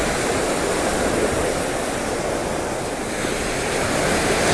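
Atlantic surf breaking and washing up a sandy beach in a steady rush, with wind buffeting the microphone.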